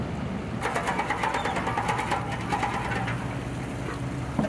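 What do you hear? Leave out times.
A small fishing boat's engine running steadily, with water noise.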